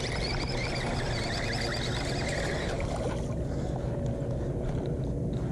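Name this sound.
fishing reel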